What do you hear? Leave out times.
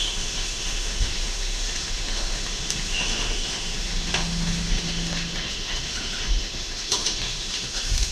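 Sabudana (sago) and potato cutlets deep-frying in hot oil in a kadai, a steady sizzle with fine crackling, as a slotted steel skimmer stirs and lifts out the golden-brown cutlets.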